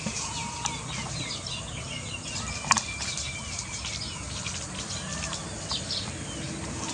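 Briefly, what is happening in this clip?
Farmyard chickens calling.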